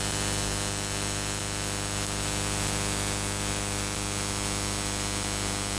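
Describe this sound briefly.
Steady mains hum and buzz with tape hiss on a VHS transfer's otherwise blank audio track, unchanging throughout.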